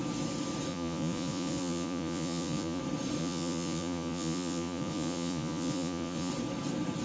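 Airbrush spraying a light tack coat of acrylic paint, hissing in a series of short bursts about one a second, over the steady hum of the spray booth's exhaust fan.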